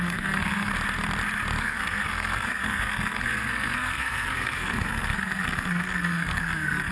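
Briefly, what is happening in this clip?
Onboard sound of a USAC midget race car's engine at race pace on a dirt oval.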